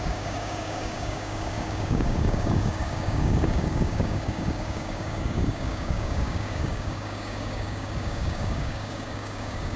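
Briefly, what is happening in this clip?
Self-propelled high-clearance crop sprayer's engine running steadily at a constant speed with a steady low hum, while its spray booms unfold.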